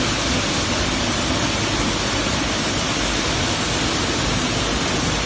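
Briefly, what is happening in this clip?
Steady din of a dry-cell battery production line, its rotary assembly machines running continuously.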